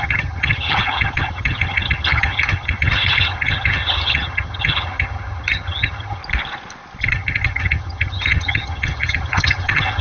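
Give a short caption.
Bicycle rattling and clattering as it is ridden fast over bumpy grass and dirt.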